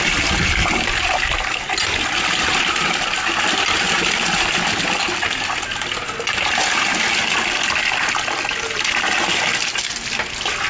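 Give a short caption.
Water gushing from the spout of a cast-iron hand pump and splashing into a plastic basin, steady throughout.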